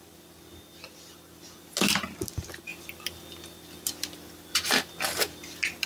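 Scattered faint clicks, taps and a few short rattling shakes as a plastic seasoning shaker is handled and shaken over salmon fillets on a glass cutting board, with a sharper knock about two seconds in and another near the end.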